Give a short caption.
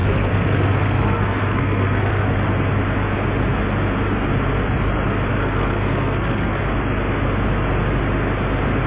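A boat's engine running steadily with a low hum, under a loud even rush of wind and sea noise on board the moving vessel.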